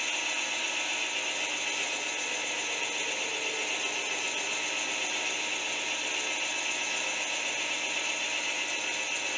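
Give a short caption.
Metal lathe running steadily while its tool bit turns down a wooden dowel pin, shaving wood off as it cuts, with a constant high whine over the cutting noise.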